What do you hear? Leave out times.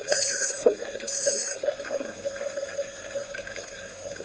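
Scuba breathing heard underwater.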